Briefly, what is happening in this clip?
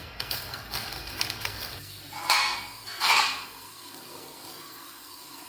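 Water running from a bathroom faucet into a ceramic sink.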